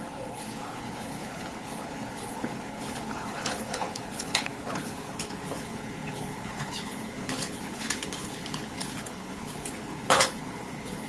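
Steady hum of hospital bedside equipment around a ventilated newborn, with scattered faint clicks and rustles and one short, louder rustle about ten seconds in.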